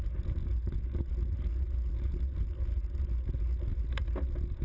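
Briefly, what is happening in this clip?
Motorbike engine running steadily while riding along a grassy forest track, with a heavy wind rumble on the microphone.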